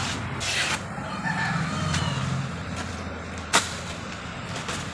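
Knife chopping at a felled banana trunk: a short swishing rustle about half a second in and one sharp knock a little before four seconds in, over a steady low hum.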